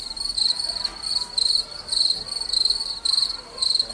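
A recording of crickets chirping, played back through a speaker: a high, even chirp repeating steadily about three times a second.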